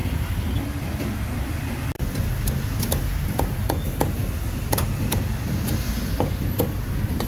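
Cleaver chopping grilled meat on a round chopping block: a sharp knock about twice a second, starting about two and a half seconds in. Underneath is a steady rumble of street traffic and motorbikes.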